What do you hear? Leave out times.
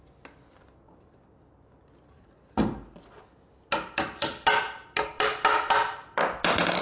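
Hand hammer tapping on a wooden workpiece.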